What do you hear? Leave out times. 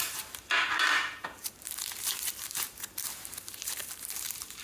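Purple foam-bead slime (floam) being dug and pulled out of its box by hand: dense crackling and popping of the foam beads.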